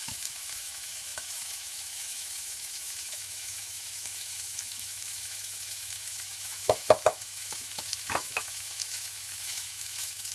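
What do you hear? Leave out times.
Bacon-wrapped rolls frying in butter in a frying pan: a steady sizzle, with a few sharp clicks standing out at irregular moments.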